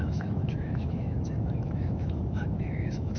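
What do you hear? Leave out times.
Steady low rumbling noise on the microphone, with many short, high chirping sounds scattered over it.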